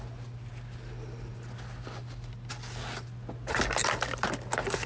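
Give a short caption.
Hands rummaging through and handling craft materials on a tabletop: a few faint rustles.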